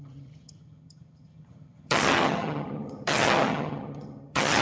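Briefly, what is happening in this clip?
Pistol shots fired in quick strings with short pauses between. Each crack rings out in a long echo off the concrete walls of an indoor range.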